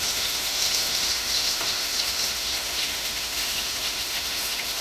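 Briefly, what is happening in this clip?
Deer tenderloin searing in olive oil and butter in a cast iron skillet: a steady sizzle with fine crackling pops.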